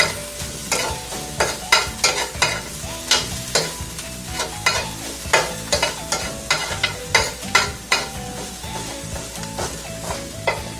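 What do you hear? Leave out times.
Metal spoon stirring and scraping diced onion and ginger around a stainless steel frying pan.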